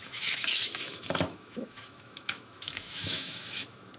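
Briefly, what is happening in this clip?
Hands handling a thin plastic-sheathed power cord and its plug-in charger: rustling and rubbing of the cable, broken by several sharp clicks and taps of hard plastic.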